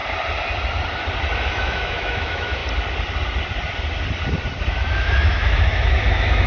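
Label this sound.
jet airliner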